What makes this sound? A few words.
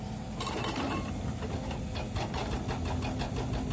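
excavator engine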